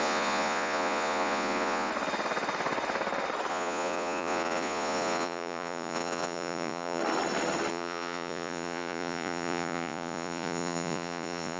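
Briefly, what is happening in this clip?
UH-60 Black Hawk helicopter running, its twin turboshaft engines and rotor blades making a loud, steady chop.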